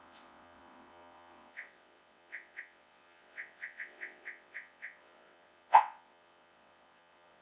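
Smartphone touchscreen keyboard tap sounds: about ten short, high clicks at an uneven typing pace. About six seconds in comes a louder single pop, the phone's message-sent sound.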